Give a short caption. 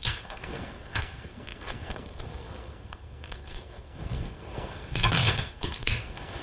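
Metal TV wall bracket being handled and held against a block wall while its holes are marked: scattered small clicks and taps.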